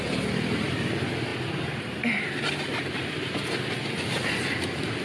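Steady rumble of street traffic, mixed with clothing rubbing on the phone's microphone as it is jostled while people get into a car.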